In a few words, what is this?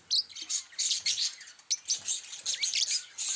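budgerigar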